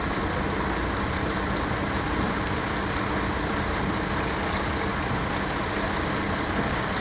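An engine idling steadily under a constant hiss.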